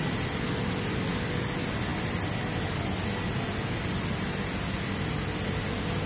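Steady even hiss with a faint steady hum underneath: background noise of running workshop equipment.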